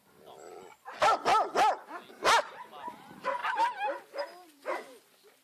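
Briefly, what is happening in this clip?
Several dogs barking behind wire fences, many short barks overlapping on and off.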